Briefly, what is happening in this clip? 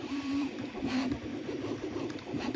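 Original Prusa Mini 3D printer printing.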